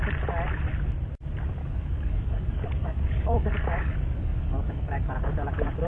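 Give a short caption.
Indistinct voice sounds over a steady low rumble of wind on the microphone.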